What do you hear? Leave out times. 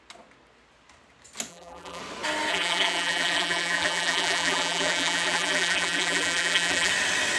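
Horizontal metal-cutting band saw at full blade speed and full feed rate cutting through a metal block.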